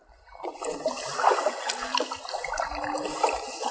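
Water lapping and trickling around a paddled kayak, with small irregular splashes and ticks; it fades in over the first half second.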